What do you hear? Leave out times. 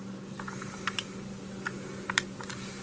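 Light, irregular plastic clicks and taps from a Trackmaster toy diesel engine being handled and turned in the fingers, over a faint steady hum.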